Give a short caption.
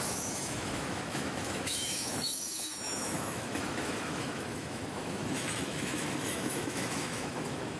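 Double-stack intermodal freight train's well cars rolling past, a steady rumble of wheels on rail, with high-pitched wheel squeal coming and going several times.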